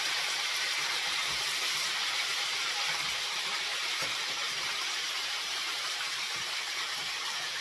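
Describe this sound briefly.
Raw chicken pieces frying in hot oil in a stainless steel pan.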